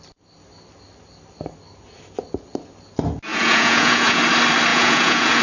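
A few clicks and knocks, then about three and a half seconds in an electric mixer-grinder starts and runs loud and steady, grinding grated coconut with a little water into a fine paste.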